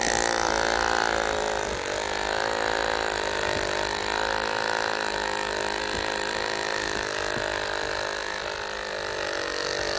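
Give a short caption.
Electric motors of a radio-controlled Lego snow blower whining as it pushes through deep snow, the whine wavering up and down in pitch.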